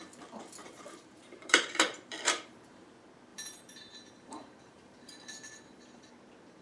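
A knife clattering against dishware while an orange slice is cut for a cocktail garnish. Three sharp knocks come close together about two seconds in, followed by a few faint clinks.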